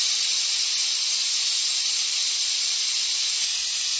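Aluminium pressure cooker on the gas stove venting steam through its valve in a loud, steady hiss: the pressure is being let out after its whistles.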